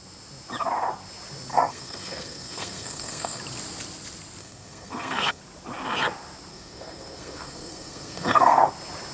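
Short animal calls, three pairs of them a few seconds apart, over a steady high hiss.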